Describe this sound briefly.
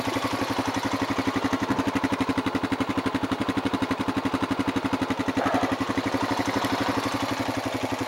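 Quad (ATV) engine running steadily while driving, a constant pulsing drone.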